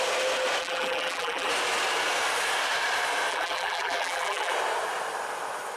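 A train made up of an EU07 electric locomotive, an SM42 diesel locomotive and two passenger coaches passing close by, with a loud steady rush of wheels on rail. The sound fades as the train moves away near the end.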